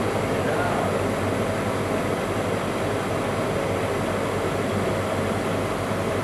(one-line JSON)
{"title": "Place Victor Hugo, Toulouse, France - Cold Chamber", "date": "2021-05-02 11:12:00", "description": "Cold Chamber Motor Engine\nCaptation : Zoom H4n4", "latitude": "43.61", "longitude": "1.45", "altitude": "152", "timezone": "Europe/Paris"}